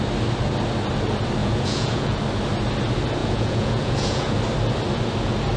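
Steady factory-floor machinery noise from an automated stator-handling line, with a short air hiss about every two seconds as pneumatic valves vent.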